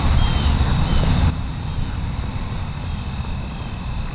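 Outdoor field recording on a handheld recorder: crickets and other insects chirring steadily and high. A low rumble lies under it for about the first second and a half, then drops away, leaving the insect chorus over a quieter background.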